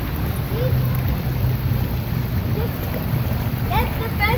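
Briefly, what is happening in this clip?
Steady low rumble of wind buffeting the microphone.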